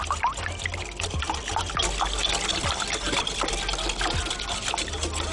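Wire balloon whisk beating eggs and a little water in a glass bowl: liquid sloshing with a quick, irregular run of light clicks.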